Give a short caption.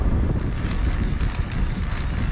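Wind rushing over the camera microphone on a moving recumbent e-trike, a steady low rumble with road noise underneath.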